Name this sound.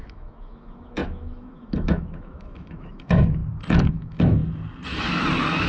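drill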